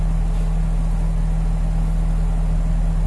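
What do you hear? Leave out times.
City bus engine idling with a steady low hum, heard from inside the cabin while the bus stands still.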